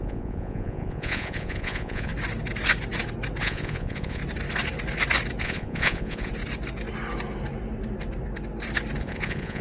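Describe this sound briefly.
A loose, well-lubricated 3x3 Rubik's Cube being turned by hand, its plastic layers clicking in quick runs of turns separated by short pauses.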